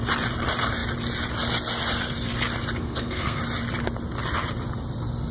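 Pumpkin leaves rustling and crackling unevenly as they are brushed and handled close to the microphone.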